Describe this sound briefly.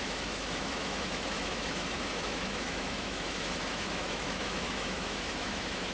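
Steady rain pattering on a car's roof and glass, heard from inside the car as an even hiss.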